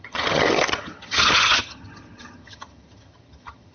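A deck of paper playing cards being riffle-shuffled: two bursts of riffling about a second apart, the second louder, followed by a few light ticks as the cards are handled.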